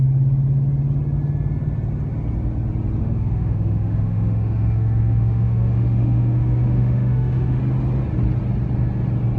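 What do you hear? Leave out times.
In-cab sound of a 1999 Chevrolet Silverado's 5.3L LM7 V8 driving through a Cherry Bomb Extreme muffler: a low exhaust drone whose pitch slowly rises and falls.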